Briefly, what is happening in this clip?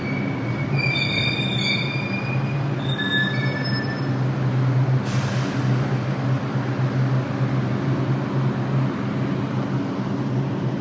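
New York City subway train running, a steady low hum over a noisy rumble.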